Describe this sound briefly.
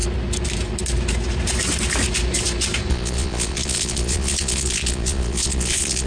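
Everything bagel seasoning being sprinkled over unbaked French bread dough on a parchment-lined tray: clusters of light crackling ticks as the seeds land on dough and paper, over a steady low hum.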